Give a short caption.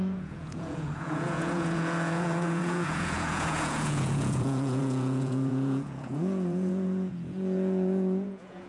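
BMW 3 Series (E36) rally cars driven hard on a stage, their engines revving up through the gears with the pitch climbing in each gear and dropping at every upshift. Several passes follow one another, with a brief lull between them.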